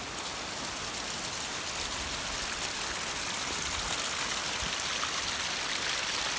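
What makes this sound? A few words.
running water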